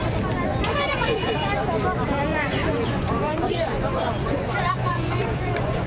Kabul, Lycee Esteqlal, children buying sweets after school is out
Kabul, Afghanistan